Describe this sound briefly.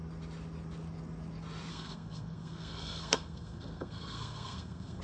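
Chopsticks stirring dry flour with salt and ground black pepper in a ceramic bowl: repeated soft scraping swishes.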